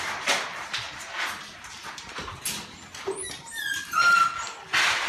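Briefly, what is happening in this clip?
Golden retriever puppies whimpering and whining.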